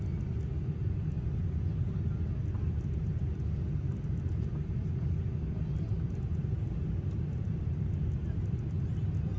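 Loud, steady low rumble inside an airliner's cabin over the wing as the jet lands and rolls along the runway: engine and airflow noise with the wheels on the runway.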